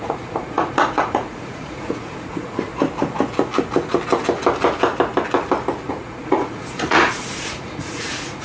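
Paring knife trimming pie pastry around the rim of a pie plate: a run of quick, even cutting strokes, about four a second, then a single sharper knock.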